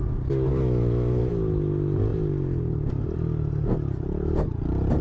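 Yamaha TTR110 pit bike's small four-stroke single-cylinder engine running under throttle, the revs climbing about half a second in and then dropping in steps. A few sharp knocks come in the second half.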